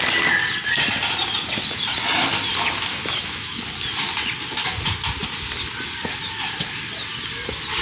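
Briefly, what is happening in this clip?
Small birds chirping over rice-field ambience, with fowl calls mixed in and scattered knocks and rustles.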